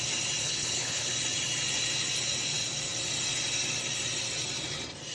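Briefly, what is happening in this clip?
Metal lathe running and turning a metal blank for a chainsaw cylinder head: a steady motor hum under the hiss of the tool cutting.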